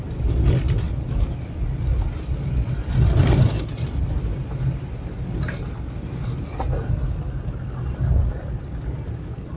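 Car driving over a rough dirt track, heard from inside the cabin: a low, uneven rumble of engine and road noise, with a louder thump about three and a half seconds in.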